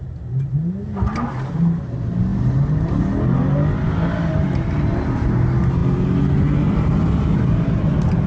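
BMW 750Li's V8 launching hard from a standstill, heard from inside the cabin: the revs jump about a second in, then the engine pitch climbs again and again through the gear changes under full acceleration.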